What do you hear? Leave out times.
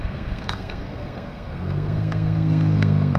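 Wind and tyre noise of a bicycle riding along a paved trail, with scattered rattling clicks.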